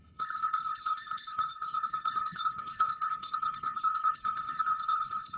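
Metal cow bell with a wooden clapper, shaken by hand. One strike comes first, then about half a second later a rapid, even clanking of about seven strokes a second at a steady pitch. This runs for some five seconds and dies away near the end.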